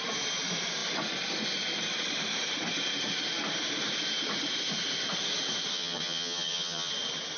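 QPSR steam locomotive No. 448 hissing steam, a steady high hiss with a thin whistle-like tone in it. Faint regular ticks, a little under two a second, run underneath.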